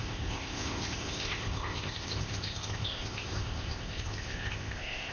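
Aquarium water trickling and dripping, a steady patter of small drops over a low hum.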